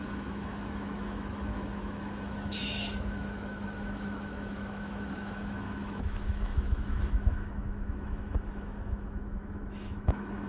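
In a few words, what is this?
background hum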